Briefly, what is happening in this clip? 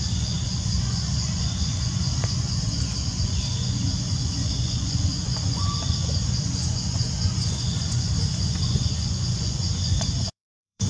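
Steady high-pitched chorus of forest insects.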